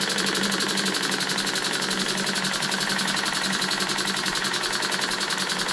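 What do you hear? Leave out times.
Stuart Models single-cylinder oscillating engine running steadily on compressed air, giving quick, even exhaust puffs.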